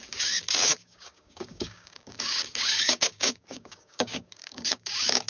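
Irregular rustling, scraping and knocking as a cordless drill, screws and a plywood part are handled on a wooden workbench.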